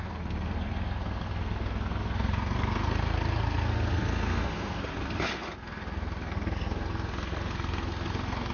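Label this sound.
tractor engine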